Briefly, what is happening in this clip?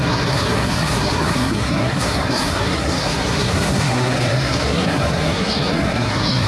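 Steady low rumble of a motor vehicle engine.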